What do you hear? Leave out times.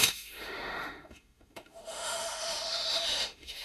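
Circle cutter blade scraping through paper as it is swung round its centre pivot, a rasping scrape in three long strokes with short pauses between them.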